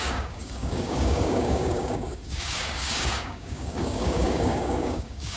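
Baking soda powder crushed under pressing hands and poured down in streams. It makes a soft crunching hiss in repeated passes of a second or so, with brief pauses between them.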